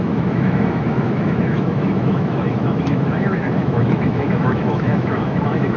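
Steady low road and engine noise inside a moving car's cabin, an even drone with no breaks.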